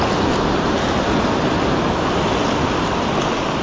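Steady rush of waves and moving water.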